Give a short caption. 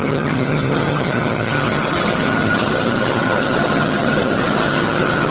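Truck engine running steadily at low speed as a loaded flatbed self-loader truck moves slowly.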